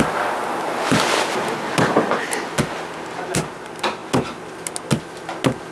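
A short swish, then a run of sharp taps about a second apart that come closer together near the end, like footsteps on a hard floor.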